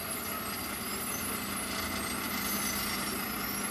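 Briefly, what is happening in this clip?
Heavily loaded 14-tyre lorry's diesel engine pulling slowly round a hairpin bend, growing steadily louder as the truck approaches.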